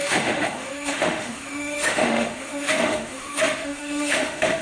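Handheld stick blender running in a jug, chopping a thick, chunky paste of cashews, garlic, ginger and chili. The motor whine and grinding swell and drop repeatedly, about once a second.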